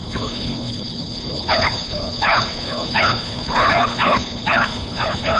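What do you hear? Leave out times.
A pack of hunting hounds, young puppies among them, baying faintly in the distance: many short, overlapping barks coming in bursts with brief lulls, the voices hounds give while running a track.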